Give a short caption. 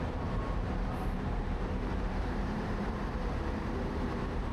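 Steady rumble of a coach bus under way, engine and road noise blended into a continuous drone.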